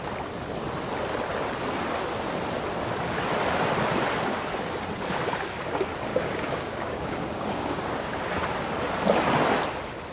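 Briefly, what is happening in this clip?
Ocean surf.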